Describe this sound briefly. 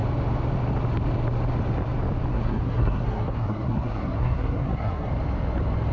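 Triumph Street Twin's 900 cc parallel-twin engine and exhaust running steadily under way, the engine pitch shifting only slightly, with wind rush over the microphone.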